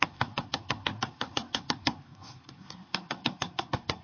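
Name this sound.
hammer and anvil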